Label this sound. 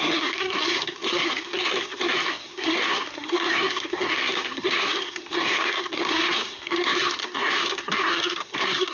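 broom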